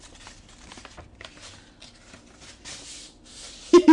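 Soft rustling and sliding of paper as the contents are drawn out of a manila envelope: scattered light scrapes, then a longer rustle about three seconds in.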